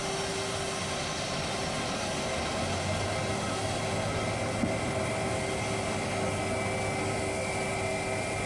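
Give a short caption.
Boeing jet airliner's engines at departure thrust.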